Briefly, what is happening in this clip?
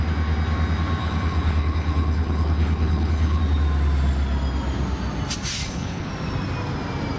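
Norfolk Southern diesel freight locomotive approaching and passing.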